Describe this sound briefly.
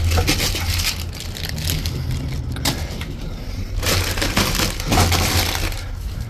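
Plastic-wrapped candy packs and cardboard being handled: wrappers crinkling and rustling, with irregular knocks and clatters as the packs are gathered and dropped into a cardboard box.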